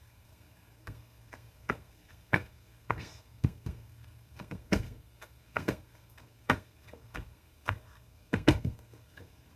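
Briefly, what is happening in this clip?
Heart-shaped naphthalene mothballs crushed under a gloved fingertip against a hard surface: a string of sharp, separate crunches and taps.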